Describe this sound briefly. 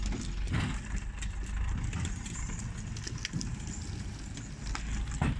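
LKT forestry skidder's diesel engine running hard under load as it works up a steep slope with logs on its rear, rising and falling in revs, with scattered clanks and cracks.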